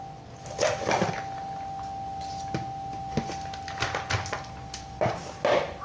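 Kitchen knife chopping long beans on a small wooden cutting board: irregular sharp knocks of the blade on the wood, the loudest two near the end.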